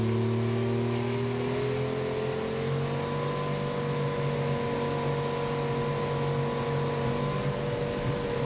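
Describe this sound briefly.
Clark 664B skidder's Detroit Diesel 3-53, a three-cylinder two-stroke diesel, running loud and hard, heard from right beside its exhaust stack and muffler.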